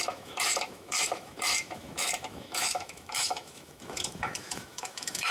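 Hand ratchet clicking in regular strokes, about three a second, as it runs a lower-unit bolt into an outboard's gearcase. After about four seconds the clicks turn lighter and quicker, with one sharper click near the end.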